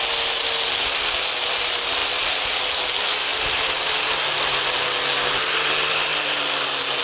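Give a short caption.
Small power tool with a buffing wheel whirring steadily against steel pliers, its pitch wavering slightly under the pressure of the work.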